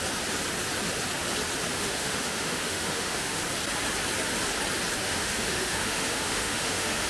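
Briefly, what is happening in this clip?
Heavy rain falling, a steady even hiss that holds at one level throughout.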